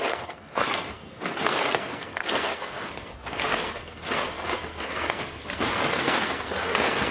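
Footsteps crunching through dry fallen leaf litter at an even walking pace, one crackling step roughly every two-thirds of a second.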